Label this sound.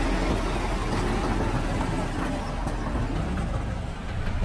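diesel engine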